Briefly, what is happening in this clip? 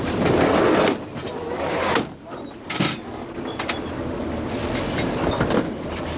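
Fishing boat's engine running under a steady wash of wind and water noise, with several sharp knocks and clunks from gear being handled on deck.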